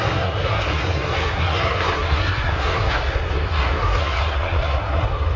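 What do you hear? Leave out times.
Rolls-Royce Trent 700 turbofans of an RAF Airbus A330 MRTT Voyager at takeoff power during the takeoff roll.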